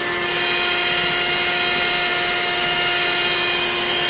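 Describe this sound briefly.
DOFLY cordless handheld vacuum cleaner running, a steady motor whine over the hiss of rushing air as it sucks up crushed biscuit crumbs.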